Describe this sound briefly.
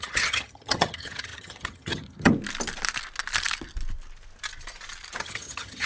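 Keys jangling and clinking.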